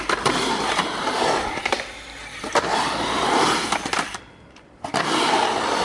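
Skateboard wheels rolling over a concrete half pipe, with sharp clacks of the board and trucks striking the steel coping. About two-thirds of the way in the rolling briefly drops away, and a sharp clack ends the lull.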